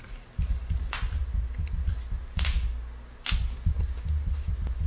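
Three sharp snaps made with the hands, the second about a second and a half after the first and the third about a second later, over a low rumble.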